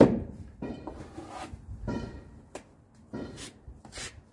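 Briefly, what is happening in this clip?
Irregular knocks, taps and clunks from hand work on a brick wall on scaffolding.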